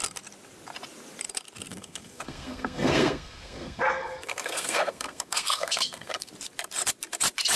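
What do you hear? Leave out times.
Steel bolts and parts clinking and tapping as they are fitted by hand into a steel tow roller housing.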